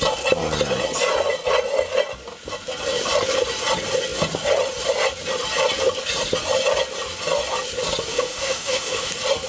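Wooden spoon stirring and scraping chopped onion, garlic and curry powder around a non-stick pot as they fry in a little oil. The curry powder is being "burned" (toasted in the hot oil) to bring out its flavour.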